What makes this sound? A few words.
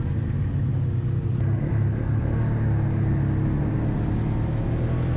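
ATV engine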